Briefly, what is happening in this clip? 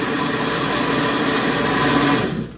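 Kitchen-Art countertop blender running, blending chopped vegetables into a green smoothie.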